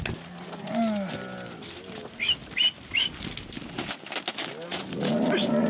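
Dromedary camels in a moving herd, one giving a long low moaning call about a second in and another near the end, with three short high chirps in between. The herder's "ush" driving call comes at the very end.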